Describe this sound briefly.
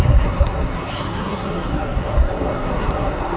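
Jet engines of a Boeing 737-800 on landing approach, its CFM56-7B turbofans passing low overhead.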